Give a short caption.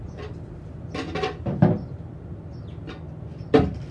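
A few scattered knocks and clunks as a painted wooden cutout is handled and set down on a plastic folding table.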